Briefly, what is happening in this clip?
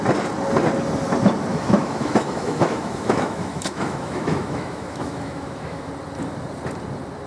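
Electric multiple-unit passenger train passing close by and pulling away, its wheels clattering over the track in an irregular run of clicks.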